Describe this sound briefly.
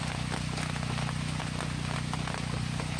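Light rain and dripping water outdoors: scattered drops ticking irregularly, over a steady low hum.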